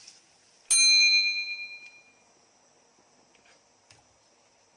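A single bright metallic ding, struck once and ringing out with a bell-like tone that fades over about a second and a half.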